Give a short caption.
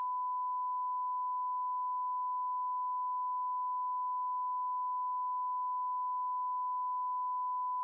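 Steady 1 kHz sine-wave test tone: one pure, unbroken pitch at constant level.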